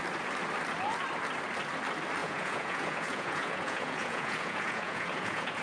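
Audience applauding steadily, many hand claps merging into one continuous sound.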